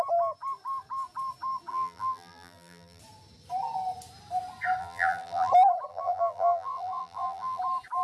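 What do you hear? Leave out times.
Zebra dove (Bangkok perkutut) cooing: about five phrases, each opening with a loud note and running on in a quick string of soft, evenly repeated coos.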